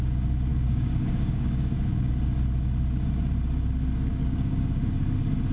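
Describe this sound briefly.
Piper Warrior III's four-cylinder Lycoming engine and propeller running with a steady drone.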